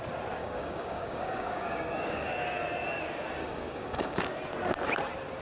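Low stadium crowd murmur, then near the end a couple of soft knocks and a single sharp crack of a cricket bat striking the ball.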